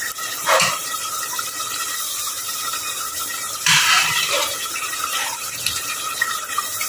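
Boiled black chickpeas tipped from a slotted spoon into a pan of simmering gravy, with liquid splashing and dripping. There are two louder splashes, about a second in and about four seconds in, over a faint steady simmer.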